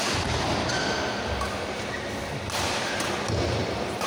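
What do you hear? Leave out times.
Badminton rally.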